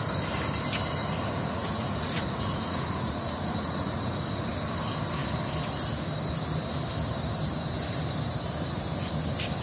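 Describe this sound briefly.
Steady, high-pitched chorus of insects trilling without a break, with a few faint short chirps now and then.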